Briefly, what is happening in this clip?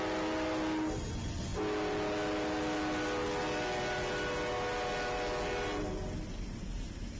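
Diesel locomotive air horn: two shorter blasts.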